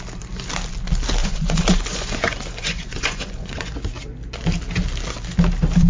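Plastic shrink wrap crinkling and tearing as it is peeled off a trading-card box, in irregular crackles, with a thump near the end.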